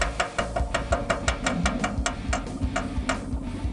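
Underwater wet stick-welding with a waterproofed 7014 rod: a steady hum from the welding arc comes in just under two seconds in. Under it runs an even ticking, about four to five ticks a second, which stops shortly before the end.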